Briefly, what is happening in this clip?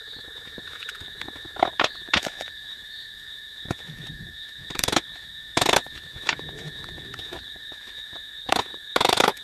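More than a dozen sharp knocks and taps at irregular intervals, in loose clusters, over a steady high-pitched whine.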